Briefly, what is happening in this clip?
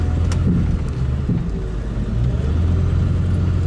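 4x4 pickup truck driving on a dirt road, heard from inside the cab.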